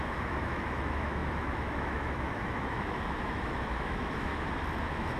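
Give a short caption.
Steady rush of whitewater churning in the river below a dam.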